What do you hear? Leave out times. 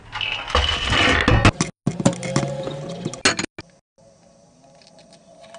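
Glass and metal kitchenware clinking and knocking in a few short clusters: a glass bowl, a steel pan and metal handled on a wooden cutting board.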